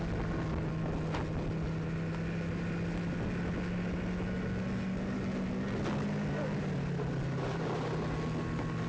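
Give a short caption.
Snowmobile engine running at speed, a loud steady drone whose pitch dips and rises a few times as the throttle changes.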